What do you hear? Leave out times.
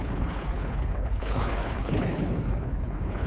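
Large fireworks display going off nonstop: shells bursting with booms and crackle in dense, overlapping waves.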